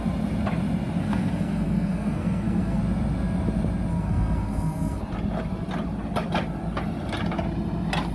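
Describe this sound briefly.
JCB backhoe loader's diesel engine running steadily under load as the backhoe arm digs and drags loose soil, with scattered clanks and knocks from the bucket and boom.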